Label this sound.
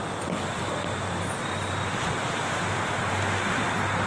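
ambience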